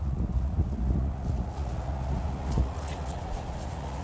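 Footsteps on a dirt path strewn with pine needles and leaves, with an occasional louder thump.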